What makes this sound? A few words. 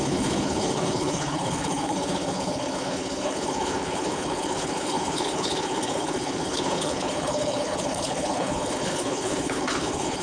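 motor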